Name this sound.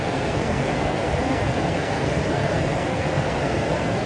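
flowing water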